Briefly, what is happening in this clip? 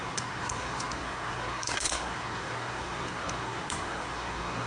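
Small plastic Lego pieces clicking and clattering as they are picked up from a wooden tabletop and fitted together: scattered sharp clicks.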